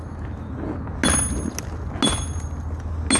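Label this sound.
hammer and chisel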